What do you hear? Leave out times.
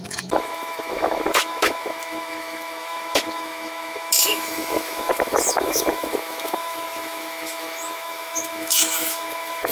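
A steady hum of several held tones, with voices talking in three loud stretches.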